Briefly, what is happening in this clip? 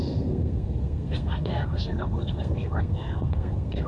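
A man whispering softly to the camera.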